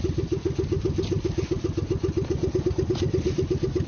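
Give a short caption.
Outrigger fishing boat's engine running steadily, with a fast, even pulse.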